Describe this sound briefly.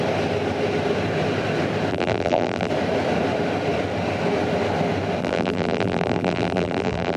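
Passenger train running along the line, with the steady rumble and running noise of the carriage on the rails.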